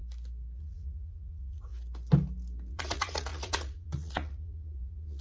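Tarot cards shuffled by hand: a thump about two seconds in, then a quick run of crisp clicking card flicks and a couple of soft knocks, over a steady low hum.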